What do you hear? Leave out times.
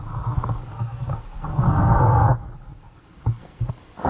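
Muffled rumbling and knocking picked up by a submerged camera housing under the ice as it shifts on its line.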